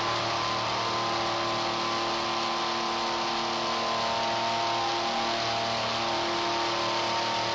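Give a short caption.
Three-axis Okuma CNC mill cutting a metal billet into a Honda CBR600RR oil pan under flood coolant.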